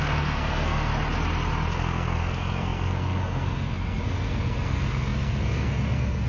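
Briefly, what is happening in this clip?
Hot rod and street rod engines running as the cars drive out past.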